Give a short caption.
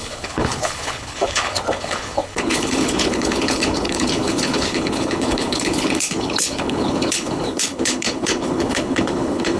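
Hand hammer striking hot axle steel on a stake anvil.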